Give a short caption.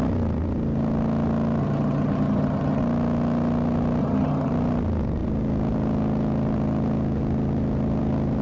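Triumph Scrambler 1200 XC's 1200 cc parallel-twin engine running loud and close under way, its note climbing slowly.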